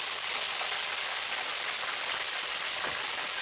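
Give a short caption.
Crinkle-cut French fries sizzling in the hot oil of an electric deep fryer as the wire fry basket is lowered in. The sizzle is a steady hiss, with a couple of faint clicks.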